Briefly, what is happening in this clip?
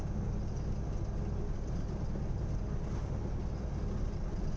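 Car-carrier truck's engine running steadily with road noise while under way, heard from inside the cab as a low, even drone.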